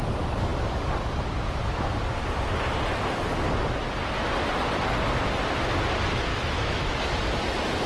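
Ocean surf washing up a sandy beach, with wind buffeting the microphone as a steady low rumble.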